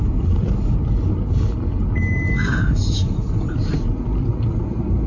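Steady low rumble of road and engine noise inside a moving car's cabin. A single short high beep sounds a little before halfway, followed at once by a brief burst of noise.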